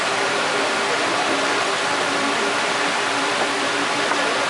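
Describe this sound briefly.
A steady rush of running water.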